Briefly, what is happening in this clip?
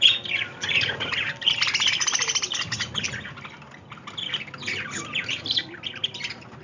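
A flock of budgerigars chattering and squawking in rapid, overlapping high chirps.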